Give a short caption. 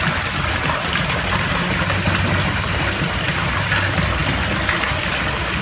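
Steady trickling of running water in a swimming pool, an even splashing hiss with no breaks.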